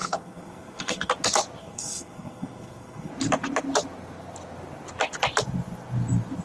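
Computer keyboard typing: a few short runs of keystrokes with pauses between them.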